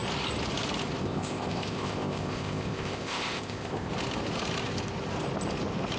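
Toyota car driving at speed, heard from inside the cabin: a steady rush of wind and road noise with a steady low hum under it, and a few brief louder gusts of wind hiss.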